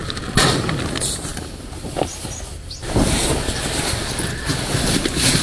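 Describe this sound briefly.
Rustling and crinkling of a sleeping bag and nylon gear being handled and packed inside a small single-wall tent.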